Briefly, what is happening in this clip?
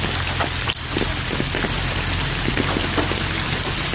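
Steady rain falling, with a constant hiss and many individual drops ticking sharply.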